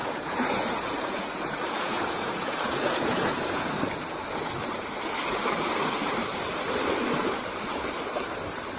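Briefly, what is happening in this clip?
Sea waves breaking and washing over rocks and boulders.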